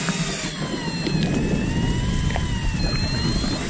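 Fishing reels winding in line from deep water with a howling whine that wavers slowly up and down in pitch, over a low steady rumble, with a few faint clicks.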